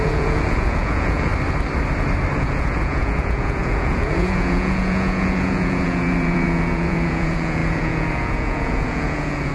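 2017 Mazda MX-5's four-cylinder petrol engine heard from the open-top cabin under way: revs climb at first, the sound dips briefly about one and a half seconds in, then the engine pulls steadily at lower revs, slowly easing off near the end. Wind and tyre noise run under it throughout.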